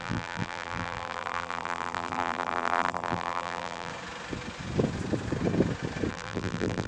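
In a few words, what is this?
wind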